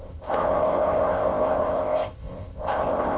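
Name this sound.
differential bearing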